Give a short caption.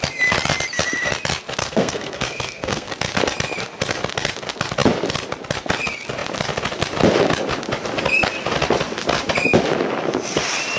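New Year's Eve fireworks (rockets and firecrackers) going off close by: a dense, continuous crackle of bangs and pops, with brief high-pitched notes here and there.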